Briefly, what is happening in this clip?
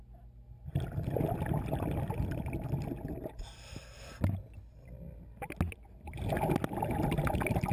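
Scuba diver breathing through a regulator underwater.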